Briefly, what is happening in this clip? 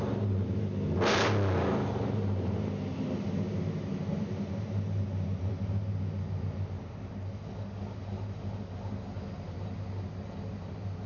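Chevrolet K10 pickup engine, running on freshly installed Holley Terminator X Stealth throttle-body fuel injection, idling steadily, heard from inside the cab.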